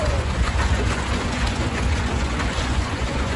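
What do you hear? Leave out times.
Steady rain falling on monstera leaves, an even hiss with many small drop hits.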